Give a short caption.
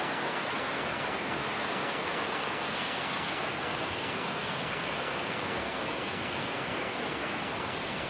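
Loud, steady rush of airflow over the microphone of a camera mounted on a biplane's wing in flight: a continuous even hiss with no distinct engine note.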